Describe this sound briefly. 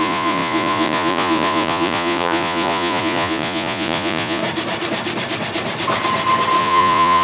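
Multi-blade frame saw (gang saw) cutting through a log, its blades going up and down with a rhythmic chugging.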